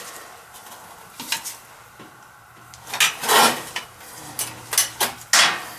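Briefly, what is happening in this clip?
Irregular metallic clicks, clinks and rattles of a screwdriver and wires being worked into the terminals of a Honeywell aquastat boiler control.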